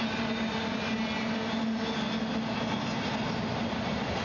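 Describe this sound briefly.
Double-stack intermodal freight cars loaded with containers rolling past: a steady rumble of steel wheels on rail, with a constant low tone running underneath.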